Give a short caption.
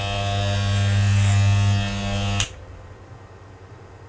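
Electric hair clippers buzzing as a head is shaved.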